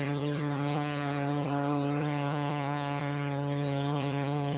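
Aerobatic propeller plane's engine and propeller running steadily, a loud unbroken droning note, while the plane climbs vertically trailing smoke.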